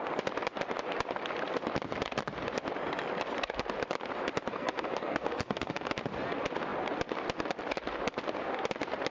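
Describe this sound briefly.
Fireworks display: aerial shells bursting and crackling in a dense, unbroken barrage of bangs.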